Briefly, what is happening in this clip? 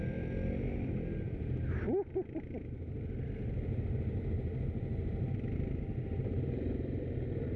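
2019 Yamaha Grizzly 700 ATV's single-cylinder engine running steadily while riding along.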